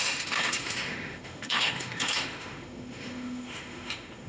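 Metal chain-link gate and its pipe-frame latch rattling and clanking as it is handled: two clanks close together near the start, then two more about two seconds in.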